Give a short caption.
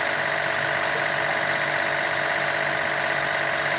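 A pump motor running steadily, pushing flow through a hose to clear a blocked pond drain pipe.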